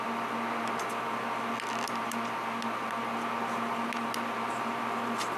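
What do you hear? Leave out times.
Steady electrical hum and hiss.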